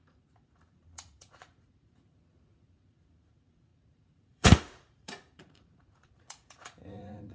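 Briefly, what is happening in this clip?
Paintball gun's gas blast firing foam darts out of a Nerf Maverick revolving cylinder.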